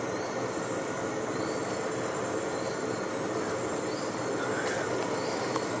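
An insect's steady, high-pitched unbroken buzz, faint, over a quiet hum of forest background.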